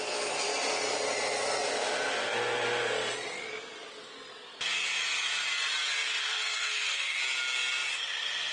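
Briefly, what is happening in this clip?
Angle grinder and bench grinder grinding and cutting steel plate, each running steadily with a loud hiss over a low hum, in four short stretches that start abruptly. These are the steel hinge plates being cut and shaped from a cardboard template.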